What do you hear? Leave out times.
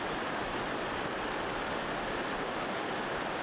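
Shallow river rapids rushing over rocks: a steady, even roar of white water.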